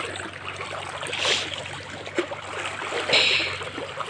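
River water lapping at the edge of concrete steps, with two brief splashes, about one and a half seconds in and again past three seconds, as feet wade in the shallows.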